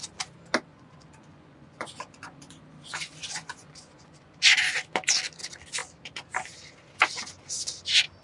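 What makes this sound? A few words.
book pages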